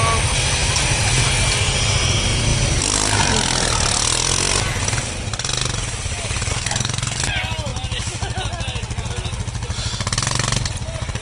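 ATV engine revving under load as the quad ploughs through deep snow, the revs climbing and dropping about two and a half to four and a half seconds in, then labouring on unevenly.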